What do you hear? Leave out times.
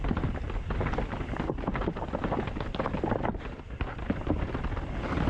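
Canyon Strive enduro mountain bike riding downhill: tyres and suspension clattering and knocking over rocks, with wind rushing over the camera's microphone.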